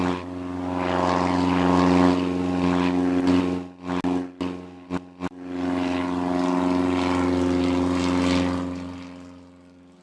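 Propeller aircraft engine droning steadily, cutting out in several brief dropouts about four to five seconds in, then fading away over the last few seconds.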